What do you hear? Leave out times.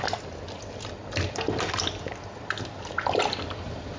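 Watery meat-stock stew sloshing and dripping in a metal pot as a wooden spoon stirs through it, with a few short knocks of the spoon.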